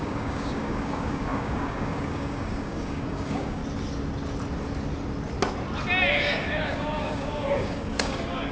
Kinshi, Sumida-ku, Tōkyō-to, Japonia - baseball practice
baseball practice (roland r-07)
Tōkyō-to, Japan